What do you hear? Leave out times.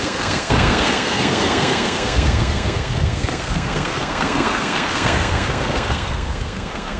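Sea waves washing and breaking over shoreline rocks, swelling and easing in surges.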